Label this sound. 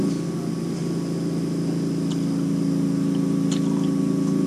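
machine hum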